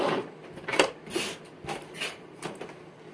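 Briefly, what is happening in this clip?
Sleeved power-supply cables and their plastic connectors being shifted about on a tabletop: a string of short, irregular rustles and light clacks.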